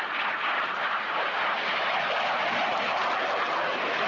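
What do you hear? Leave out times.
Boeing F/A-18 Super Hornet jet flying past, the sound of its twin turbofan engines.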